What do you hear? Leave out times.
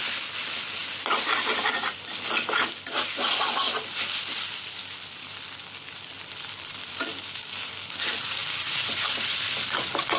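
Wide rice noodles and egg sizzling in hot oil in a wok, stirred and scraped with a metal spatula, with frequent sharp scrapes of the spatula on the pan.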